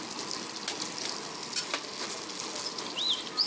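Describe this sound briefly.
Oil sizzling steadily on a large flat iron griddle under a frying omelette, with occasional sharp clicks and a few short high chirps.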